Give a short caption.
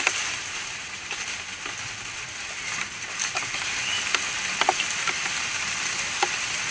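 Magpie pecking at a wire-mesh peanut feeder: many short, sharp, irregular clicks and taps of beak on metal mesh over a steady hiss.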